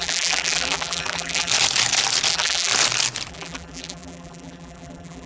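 Clear plastic bag crinkling as a wall power adapter and its plug piece are pulled out of it. The crackling is dense for about four seconds, then drops to quieter handling.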